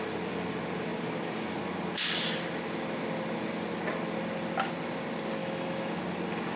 Sound effects > Vehicles
VEHCnst Street Construction Cement Mixer Truck Air Brake Usi Pro AB RambleRecordings 001
This is the sound of a cement mixer's brakes after parking to pour cement for street repair. This was recorded in downtown Kansas City, Missouri in early September around 13:00h. This was recorded on a Sony PCM A-10. My mics are a pair of Uši Pros, mounted on a stereo bar in an AB configuration on a small tripod. The mics were placed in an open window facing the street where some road construction was happening. The audio was lightly processed in Logic Pro, The weather was in the low 20s celsius, dry, and clear.
site, vehicle, cement-mixer, construction-site, cement, concrete, construction, hiss